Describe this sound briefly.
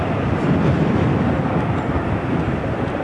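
Jet airliner engines running, a steady rumble.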